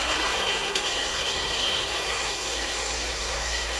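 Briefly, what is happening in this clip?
Subaru Forester's freshly installed replacement flat-four engine running at idle on its first start after an engine swap.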